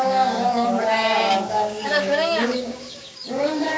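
Chickens clucking and cheeping in many short, pitched calls, with a brief lull about three seconds in.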